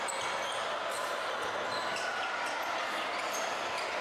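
Busy indoor volleyball gym: many short ball bounces and thuds on the hardwood floor and brief sneaker squeaks over a steady background of voices, all echoing in the large hall.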